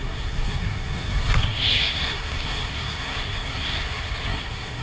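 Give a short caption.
Steady low rumble of machinery aboard a fishing boat.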